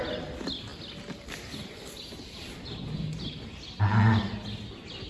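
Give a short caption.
Sheep bleating.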